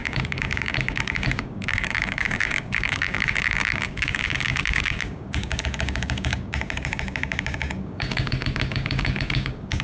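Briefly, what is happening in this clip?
Typing sound test on an MKC75, a 75% mechanical keyboard with an aluminium case, top-mounted with a polycarbonate plate and JWICK Splash Brothers switches.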